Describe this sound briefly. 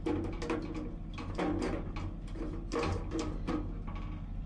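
D-cell batteries clicking and clattering as they are handled and fitted into the plastic battery holder under a gas water heater.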